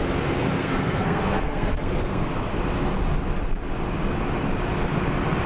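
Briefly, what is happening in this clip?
Boeing 737-500 jet engines running as the airliner rolls and taxis, a steady rumble with a low hum.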